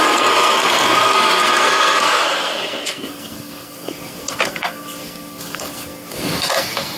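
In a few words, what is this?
milling machine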